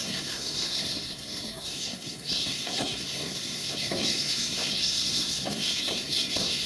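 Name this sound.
sand martin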